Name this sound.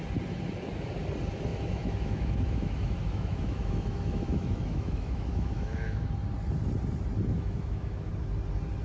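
car engine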